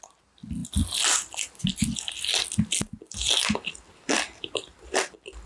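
Close-miked biting into and chewing crunchy food: after a brief quiet moment, an irregular run of crisp crunches, a few each second.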